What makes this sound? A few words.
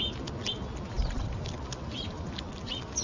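house sparrow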